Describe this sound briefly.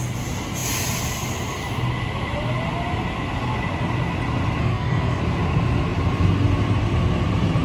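Pacific National 81 class diesel-electric locomotives hauling a container train approach, their engine rumble growing steadily louder.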